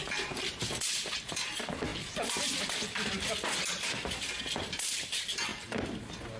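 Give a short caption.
Martial-arts staffs striking against each other again and again in a two-person sparring routine.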